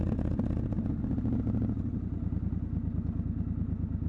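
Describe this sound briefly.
Triumph Scrambler 1200 XC's 1200 cc parallel-twin engine, heard from the rider's seat.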